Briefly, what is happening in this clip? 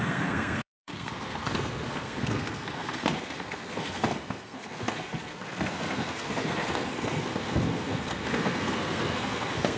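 The flooded Beas river rushing in spate, a steady loud churn of muddy water.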